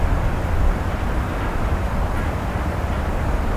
Castle Peak, Tuen Mun, Hong Kong - Castle Peak
Castle Peak is 583m high, located in Tuen Mun, Western part of New Territories. It is one of the "Three Sharp Peaks of Hong Kong", together with Sharp Peak and High Junk Peak. A television broadcasting principal transmitting station can be found at its peak. You can hear the traffic sounds far away from the soundless peak.
青山海拔583米高，位於香港新界西部屯門區，與釣魚翁山和蚺蛇尖合稱「香港三尖」。其主峰頂有香港數碼地面電視廣播兼模擬電視廣播發射站。在山頂的無聲，使你能聽到遠處公路的聲音。
#Cricket, #Construction, #Traffic
香港 Hong Kong, China 中国, 30 January 2019, ~13:00